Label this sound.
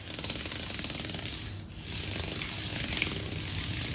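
RC car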